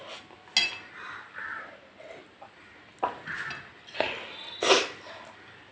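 Fingers mixing rice against a plate and chewing during a meal eaten by hand, with four sharp clicks of fingers or nails against the plate.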